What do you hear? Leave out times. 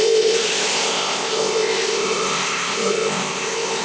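Bissell CleanView Helix Bagless upright vacuum cleaner running steadily as it is pushed over carpet: a constant motor hum under a strong hiss of rushing air, the level wavering slightly.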